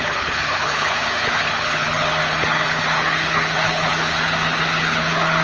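Off-road 4x4's engine running steadily at an unchanging pitch, held at idle.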